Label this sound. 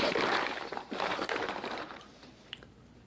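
snack bag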